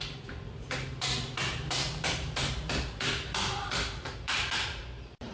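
Hammer knocking cable-clip nails into the wall to fasten an air conditioner's power wire: about a dozen sharp knocks, roughly three a second, stopping about four and a half seconds in.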